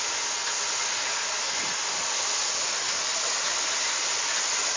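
Two coupled steam locomotives, the nearer a class 01 Pacific, rolling past with a steady hiss of steam.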